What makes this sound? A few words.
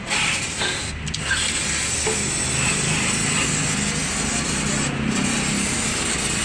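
spray can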